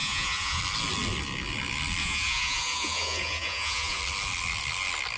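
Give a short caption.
Heavy conventional fishing reel's drag giving line as a hooked fish runs.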